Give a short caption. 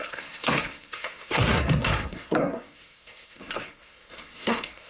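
Household handling sounds.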